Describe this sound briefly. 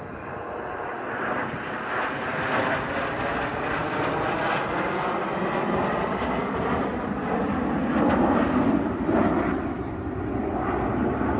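Jet noise from a formation of BAE Hawk T1 jets, each with a single Rolls-Royce Turbomeca Adour turbofan, flying a display pass.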